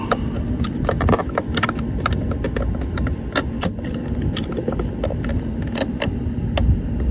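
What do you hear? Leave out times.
A thin screwdriver tip picking and scraping inside the steering-wheel hub of a 2009 Volkswagen Jetta, making many light, irregular metallic clicks as it works at the airbag's spring clip.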